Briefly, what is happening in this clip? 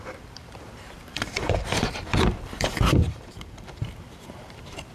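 Handling noise as alligator-clip leads are connected.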